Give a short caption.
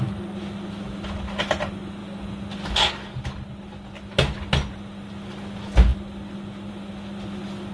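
Thick ogbono soup boiling in a pot, with large bubbles popping in short, irregular plops several times.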